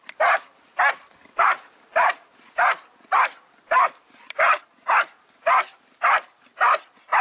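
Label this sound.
dog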